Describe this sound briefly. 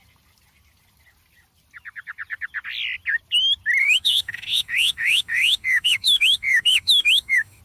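Chinese hwamei (Garrulax canorus) singing loudly.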